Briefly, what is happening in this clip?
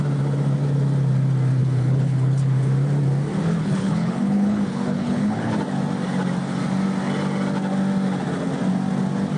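Rally car's engine, heard from inside the cabin, running hard at speed, its note climbing and falling several times as the driver works the throttle.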